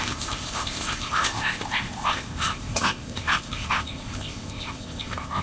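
Hunting dog panting and sniffing in short quick breaths as it noses through undergrowth and rocks on the trail of a snake, with leaves and stems rustling around it.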